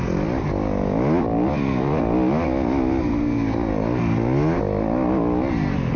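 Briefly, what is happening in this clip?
Dirt bike engine close to the microphone, its pitch climbing and dropping back again and again as the throttle is opened and closed on a motocross track.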